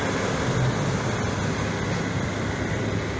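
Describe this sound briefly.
Surf washing on the beach with wind noise on the microphone.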